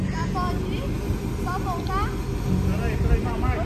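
Low, steady rumble of a convertible Ford Mustang's engine as the car rolls slowly along the street.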